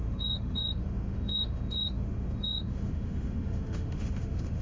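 Car wash payment kiosk's card reader beeping as a card is tapped: five short, high beeps at one pitch, in two quick pairs and then a single, within the first three seconds. Under them is the steady low rumble of the idling car.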